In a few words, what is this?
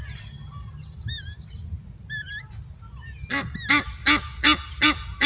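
goose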